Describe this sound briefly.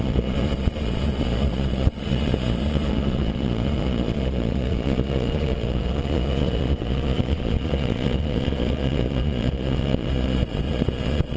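2011 Kawasaki ZX-10R's stock inline-four engine running at steady road revs under heavy wind noise.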